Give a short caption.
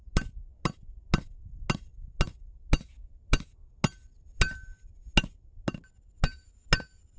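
A machete knocking a wooden stake down into hard, dry ground.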